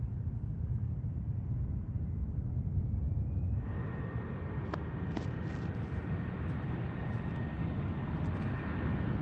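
Jet aircraft engine noise over a steady low rumble; about four seconds in the noise broadens and a steady high turbine whine sets in, holding until near the end. Two sharp clicks come about a second after the whine begins.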